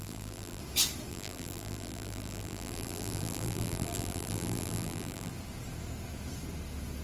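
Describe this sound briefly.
Heard from inside the cabin, a city transit bus's Caterpillar C13 diesel runs with a steady low rumble as the bus moves along.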